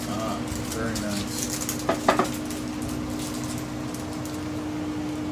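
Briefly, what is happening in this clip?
Small dab accessories being unpacked and handled: packaging rustling and a few sharp clicks and knocks as metal tools and a tool-holder block are set on a tabletop.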